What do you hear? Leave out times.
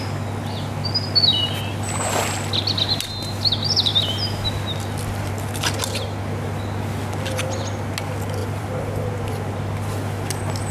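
Small birds chirping intermittently over a steady low hum, with a few sharp clicks scattered through.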